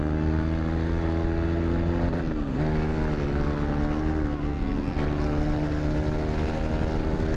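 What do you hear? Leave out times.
KTM 390's single-cylinder engine with an open exhaust, accelerating under way.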